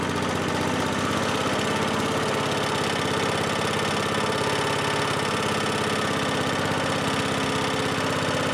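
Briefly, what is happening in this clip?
A Honda GC190 single-cylinder pressure-washer engine starts and runs steadily, now that its compression-release cam gear has been replaced.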